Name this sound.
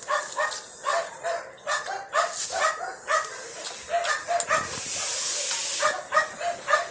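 puppy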